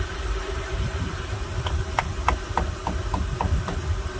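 2007 Honda Odyssey minivan running with a steady low hum, as during a test of its refitted front blower motor. About two seconds in comes a run of about eight sharp ticks, roughly three a second, fading away.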